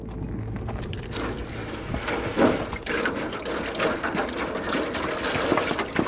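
Water poured from a plastic bottle into a disposable aluminium foil pan, splashing into the filling pan; the pour starts about half a second in and stops near the end.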